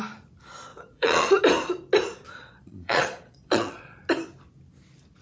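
A person coughing in a fit of about seven hard coughs, a quick cluster followed by a few spaced-out ones, set off by the burn of the super-hot cheese puffs being eaten.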